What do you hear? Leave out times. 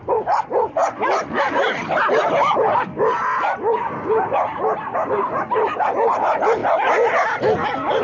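Many dogs barking at once through a chain-link fence at each other, a dense stream of short overlapping barks and higher yelps with no break.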